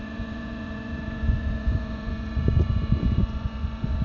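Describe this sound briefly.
The container lid's electric hydraulic power unit running with a steady, even hum as it raises the hinged roof lid.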